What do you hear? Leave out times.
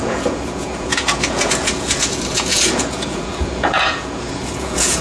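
A paring knife cutting and peeling an onion on a wooden cutting board.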